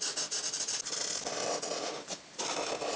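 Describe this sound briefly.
Touch Mark alcohol marker nibs scratching and rubbing across paper in short, irregular colouring strokes.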